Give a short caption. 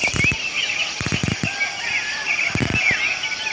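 Many small birds chirping and twittering over a steady high-pitched insect drone.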